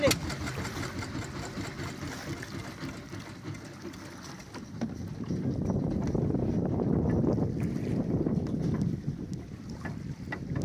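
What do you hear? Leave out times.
A small fishing boat's engine running with a rapid, even pulse.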